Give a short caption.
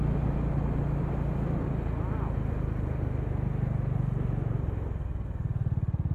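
Honda H'ness CB350's air-cooled single-cylinder engine and exhaust running under way.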